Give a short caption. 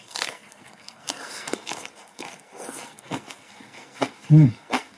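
Two people eating at close range: chewing and crunching, with bites into a raw red chili pepper and light clicks of chopsticks on dishes.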